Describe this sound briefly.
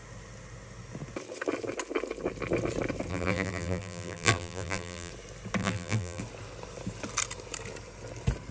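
A slotted plastic spatula stirs and turns cooked goat meat in its broth in a nonstick multicooker pot: irregular clacks and knocks against the pot, with wet, liquid sounds.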